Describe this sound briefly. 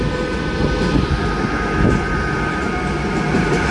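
DB Class 145 (Bombardier TRAXX) electric locomotive pulling away with a container train.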